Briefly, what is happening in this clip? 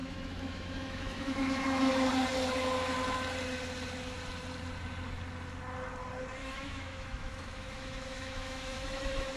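UDI 022 Tylosaurus electric RC speedboat running on the water.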